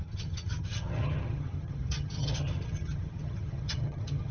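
Scattered light clicks, knocks and rustles of a handheld camera being moved through a cluttered cabin, over a steady low hum.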